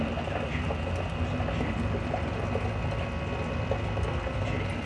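Water running steadily through a small tabletop sluice with an expanded-metal riffle, washing gold concentrate spooned in at the head, over a low steady hum.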